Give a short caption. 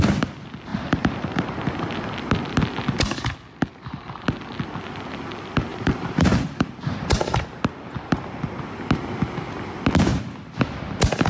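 A 36-shot 3-inch firework cake firing its aerial shells.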